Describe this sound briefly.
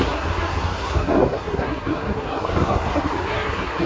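Street traffic passing on a wet road: a steady hiss of tyres on wet asphalt.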